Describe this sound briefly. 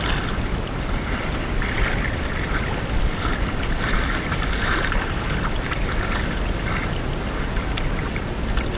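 Flowing creek water running steadily and lapping against a kayak's plastic hull, with scattered small splashes and drips.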